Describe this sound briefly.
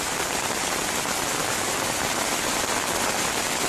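Steady rain falling on floodwater covering a street.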